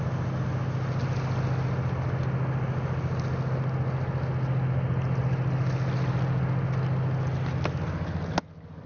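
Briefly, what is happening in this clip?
Steady low drone of a distant tugboat's diesel engine moving a loaded gravel barge.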